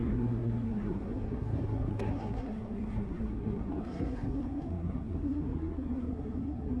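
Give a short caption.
Inside a 103 series electric train's motor car.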